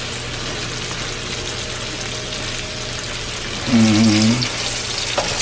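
Breaded fish fillets frying in hot oil in a skillet, a steady sizzle. About three and a half seconds in, a person hums briefly.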